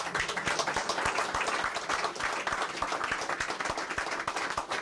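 Applause: a group of people clapping their hands steadily.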